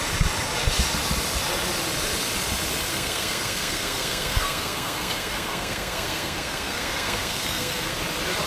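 Steady rushing of the Coquihalla River through its rock gorge, with a few low thumps about a second in.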